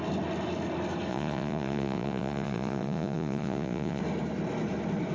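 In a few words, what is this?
train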